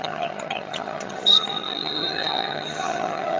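Many voices murmuring across a large wrestling hall. About one and a half seconds in, a sharp high-pitched tone sounds, loud at first and then held more quietly for about a second and a half.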